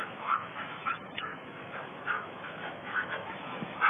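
Dogs at rough play whimpering and yipping in short, faint calls, several times and at irregular intervals.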